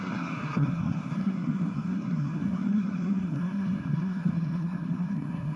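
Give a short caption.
Soundtrack of an open-reel videotape played back on a National NV-3082 portable video recorder.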